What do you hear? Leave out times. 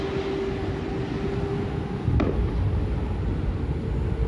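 Boeing 777 twin-jet airliner flying low past on final approach.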